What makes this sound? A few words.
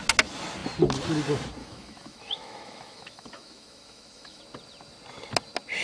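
speech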